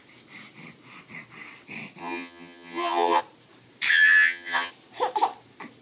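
A baby babbling and laughing in short bursts that grow louder, with a loud, high-pitched shriek about four seconds in.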